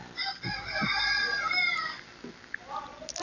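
A faint, drawn-out animal call in the background, lasting about a second and a half from just under half a second in; otherwise near silence with a few faint clicks near the end.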